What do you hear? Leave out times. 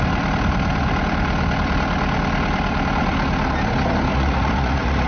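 1974 Deutz D7206 tractor's air-cooled six-cylinder diesel running at low speed as the tractor drives slowly. The sound is steady.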